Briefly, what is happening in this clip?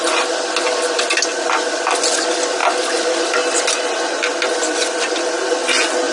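A small motor humming steadily.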